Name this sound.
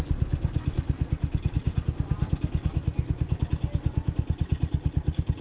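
motorcycle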